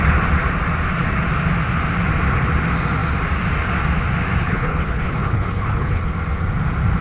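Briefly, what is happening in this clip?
Wind rushing over the microphone in paraglider flight: a steady low buffeting rumble under a hiss.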